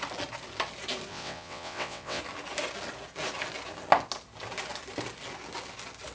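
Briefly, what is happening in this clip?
Latex 260 modelling balloons being twisted and tied by hand.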